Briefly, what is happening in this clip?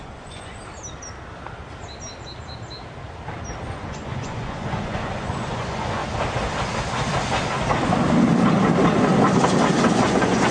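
Steam-hauled passenger train passing close by.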